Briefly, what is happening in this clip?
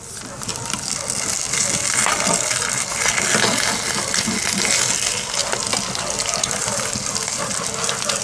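Eggs frying in a cast-iron frying pan on a wood-burning camp stove: a steady sizzle with many sharp clicks and scrapes as the pan and utensils are handled.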